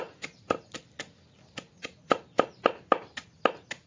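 Heavy knife chopping green stalks on a thick wooden chopping block: steady sharp knocks, about four a second, with a brief pause about one and a half seconds in.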